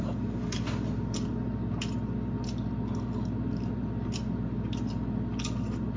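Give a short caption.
A person chewing oily canned sardines, with irregular small wet clicks and squelches from the mouth. A steady low hum runs underneath.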